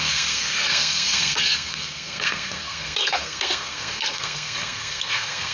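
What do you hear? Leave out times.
Food frying in a large aluminium wok, sizzling steadily, while a metal ladle stirs it, clinking and scraping against the wok many times.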